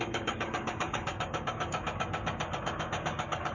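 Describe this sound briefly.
Excavator-mounted hydraulic breaker hammering its chisel into rock with rapid, steady blows over the excavator's engine.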